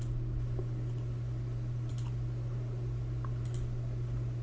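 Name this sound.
computer mouse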